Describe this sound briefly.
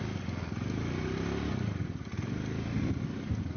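Small motorcycle engine being ridden over a muddy dirt trail.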